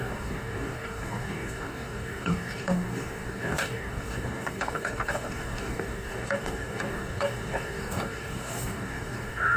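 Sparse, irregular light clicks and taps over a quiet background, the sharpest about four, six and a half and seven and a half seconds in, with a couple of soft knocks near three seconds in.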